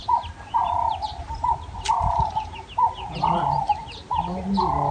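Birds calling: a run of short, repeated calls with quick high chirps scattered among them.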